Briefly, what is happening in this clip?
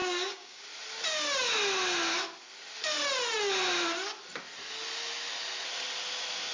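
Drill press boring through a steel cleaver blank: a loud, steady cutting noise with a drone from the machine, and a screeching bit whose pitch slides downward over and over. The noise breaks off briefly several times as the feed eases. A couple of sharp clicks come shortly before the drilling starts.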